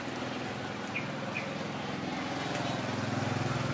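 A small motor engine running with a fast, even pulse, growing louder until about three and a half seconds in, then easing slightly.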